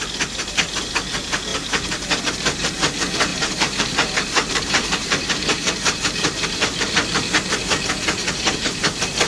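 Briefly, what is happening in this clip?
Steam traction engines on the move.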